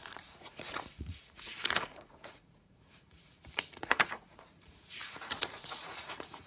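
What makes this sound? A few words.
paper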